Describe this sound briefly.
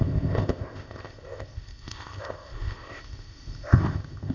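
Small motorcycle engine idling with an even, fast pulse.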